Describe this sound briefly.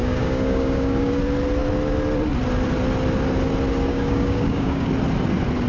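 Motorcycle engine accelerating and shifting up through the gears.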